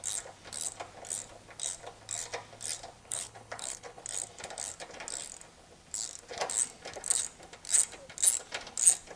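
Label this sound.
ratchet wrench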